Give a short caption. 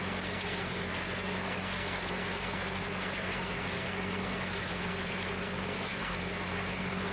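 Tractor engine running steadily under load as it drives a PTO-powered New Holland 273 small square baler, with the baler's mechanism clattering as it picks up and bales hay.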